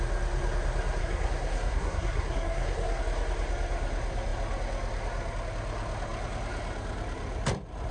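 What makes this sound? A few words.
van engine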